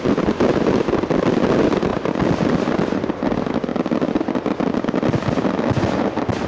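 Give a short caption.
Fireworks display.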